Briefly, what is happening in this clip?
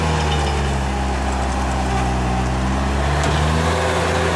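Bobcat T320 compact track loader's diesel engine running at high revs, its pitch sagging and recovering a few times as it lugs under the load of the bucket digging and pushing dirt.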